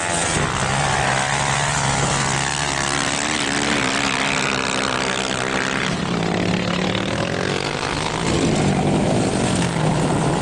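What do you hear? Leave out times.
Several dirt bikes racing on a motocross track, their engines revving and falling with throttle as they pass and overlap.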